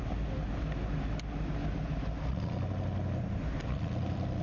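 Early-1960s Chevrolet Corvette's V8 engine running at low cruising speed as the car approaches, its low note growing stronger a little past halfway as it draws near.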